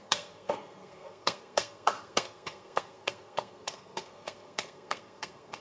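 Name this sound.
hand-patted dough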